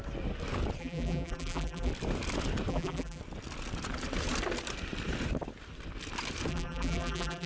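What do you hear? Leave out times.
Mountain bike descending a dirt singletrack at speed: wind buffeting the rider-mounted camera's microphone over tyre rumble on the trail, with frequent knocks and rattles from the bike over the rough ground.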